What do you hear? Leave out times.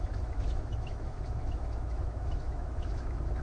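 Thor Vegas motorhome driving at steady speed: a continuous low engine and road rumble with scattered faint ticks and rattles.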